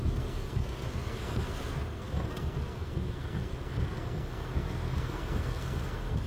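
Heavy rain and a car driving through a flooded street, heard from inside the car: a steady low rumble with the hiss of rain and water spray against the windscreen.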